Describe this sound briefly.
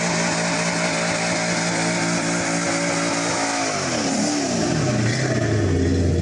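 Car engine revving hard and held at high revs while the rear tyres spin in a burnout, the tyres squealing against the pavement.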